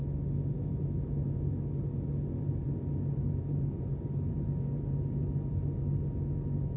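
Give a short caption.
Steady airliner cabin noise in flight: the constant low rumble of the jet engines and airflow heard inside the cabin, with a faint steady hum over it.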